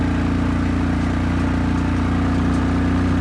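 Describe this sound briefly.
Quad bike engine running steadily while it is ridden along a farm track.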